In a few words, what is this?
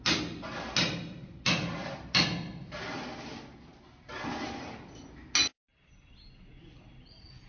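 hammer and chisel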